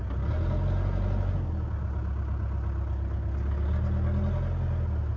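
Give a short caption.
JCB backhoe loader's diesel engine running, its revs rising and falling several times.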